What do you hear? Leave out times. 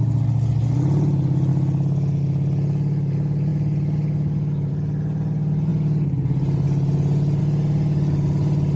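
Monster-truck ride truck's engine running loud and steady while under way, heard from the passenger cage. Its pitch shifts up and down several times as the driver speeds up and eases off.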